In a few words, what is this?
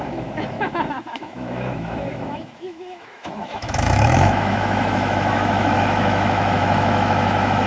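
tractor engine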